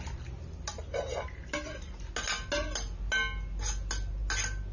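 Katu-leaf soup being emptied from a small pot into a ceramic serving bowl, with a quick run of sharp, briefly ringing clinks of metal on crockery as the last leaves are scraped out. The clinks start about a second in and come thickest over the last couple of seconds.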